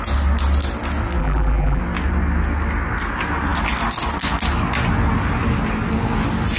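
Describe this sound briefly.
A bunch of keys jangling and a key working a door lock: scattered light metal clicks.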